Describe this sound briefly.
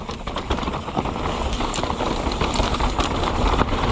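Mountain bike riding fast down a dirt trail: tyres rumbling over loose dirt and stones, with wind rushing over the camera microphone.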